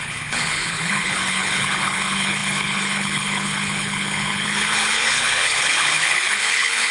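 Twin-turbocharged 442 cubic-inch small-block Chevy trophy-truck engine running loud on a chassis dyno. Its pitch holds steady, then climbs about five and a half seconds in and drops away near the end.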